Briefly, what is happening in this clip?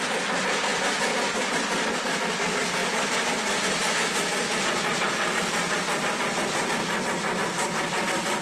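Steam locomotive 218A hauling a train of empty carriages past at close range: a loud, steady rumble of the train.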